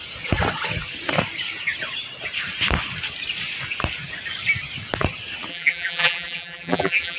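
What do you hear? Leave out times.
Outdoor ambience of insects trilling steadily at a high pitch.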